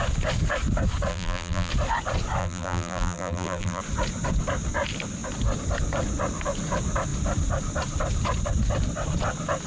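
A dog panting fast and rhythmically, about four breaths a second, close to a harness-mounted microphone, over a low rumble of movement.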